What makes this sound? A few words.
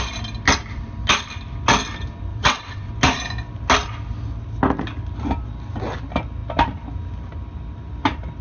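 angle grinder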